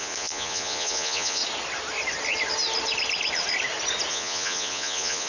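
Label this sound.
roe deer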